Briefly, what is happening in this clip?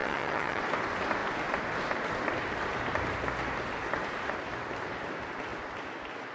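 Audience applauding.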